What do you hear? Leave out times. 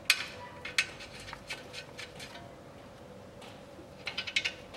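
Ratchet wrench clicking in several short runs as the bracket bolt on a front suspension strut is run in. Loose metal clinks and knocks from the tools come in between, with quieter gaps.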